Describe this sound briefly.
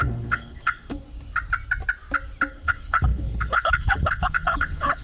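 Turkey yelping: a series of short, repeated notes.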